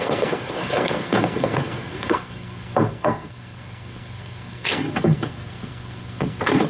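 Knuckles knocking on a wooden door: two sharp raps about three seconds in, with a few lighter knocks and door noises before and after.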